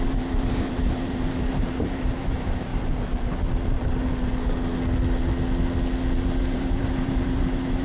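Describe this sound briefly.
A small motorbike engine running at steady cruising revs while riding, its even hum holding one pitch, with wind rumble on the microphone.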